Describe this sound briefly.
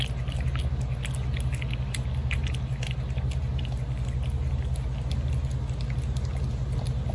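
A cat chewing and lapping wet cat food in gravy from a plate: a run of small, irregular wet clicks, over a steady low hum.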